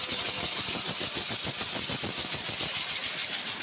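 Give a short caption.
Aggregate washing screen running: a steady, rapid mechanical rattle of the vibrating screen, with water spraying and rushing and stones clattering over the mesh.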